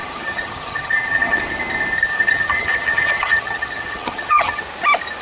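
Distant hunting dog yelping twice in quick succession, about four seconds in: a hound giving tongue on a hare's scent in the scrub.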